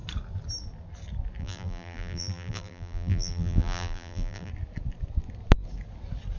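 Kindling catching in a Firebox stainless-steel wood stove just after being lit, with faint ticking and crackling under an uneven low rumble. A small bird chirps briefly four times, and one sharp click comes about five and a half seconds in.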